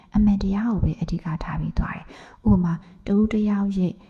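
Only speech: a woman talking steadily into a microphone, in phrases separated by short pauses.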